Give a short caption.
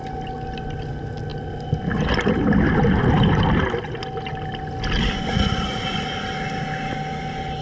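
Scuba diver breathing through a regulator underwater: a hissing inhale.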